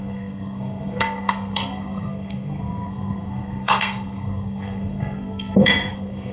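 Kitchen utensils clinking against a dish: three light taps, a sharp clink about four seconds in, and two louder knocks close together near the end, over a steady low hum.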